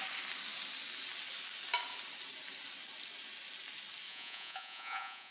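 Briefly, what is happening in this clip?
Salmon steaks sizzling in a hot grill pan, a steady hiss. A few light metal clinks ring briefly as the slotted spatula meets the pan and plate.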